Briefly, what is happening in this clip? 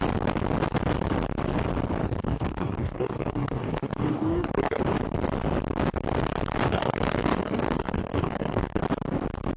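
A wooden roller coaster train running at speed over its track: a loud, continuous rumble and clatter from the train, with wind buffeting the microphone.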